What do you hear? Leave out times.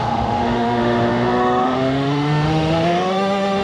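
Stock Honda 125cc two-stroke shifter kart engine heard onboard under racing load, its pitch climbing as it accelerates through the gears and dropping back for corners, over and over.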